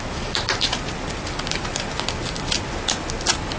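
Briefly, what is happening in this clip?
A baby rabbit biting and chewing the edge of a paper envelope.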